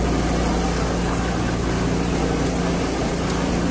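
Traditional street tram heard from on board while running along street track: a steady hum and rumble from the moving tram and its wheels on the rails.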